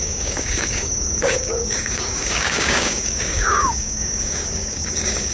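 Insects chirring in a steady, high-pitched drone, with footsteps and leaves rustling as someone pushes through overgrown brush.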